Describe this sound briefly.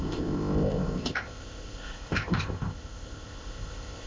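Heavy steel B&W Companion fifth wheel hitch being lifted over the tailgate into a pickup bed.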